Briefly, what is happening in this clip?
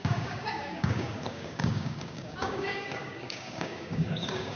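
Basketball game in a gym: spectators and players talking and calling out throughout, over repeated thuds of a basketball bouncing on the court floor.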